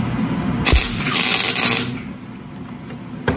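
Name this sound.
arc welder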